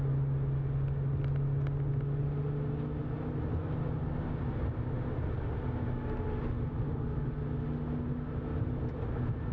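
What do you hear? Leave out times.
A 2012 Volkswagen Golf R's turbocharged 2.0-litre four-cylinder heard from inside the cabin while driving. Its engine note rises and falls with throttle and speed over steady road and tyre noise, with a few short low thumps.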